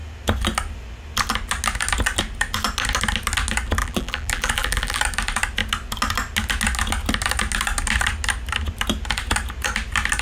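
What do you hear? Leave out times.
Fast typing on a Rakk Pirah 65% wireless mechanical keyboard with stock, unlubed Rakk Kalaw tactile switches and pre-lubed stabilizers: a dense, continuous run of key clacks.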